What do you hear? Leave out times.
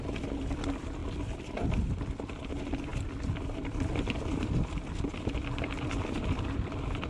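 Mountain bike ridden along a dirt trail: a steady rumble of tyres and wind on the microphone, with frequent knocks and rattles as the bike goes over bumps, and a constant low hum underneath.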